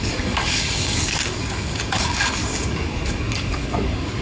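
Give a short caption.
Thin frosted plastic protective sheet being peeled off a keyboard, rustling.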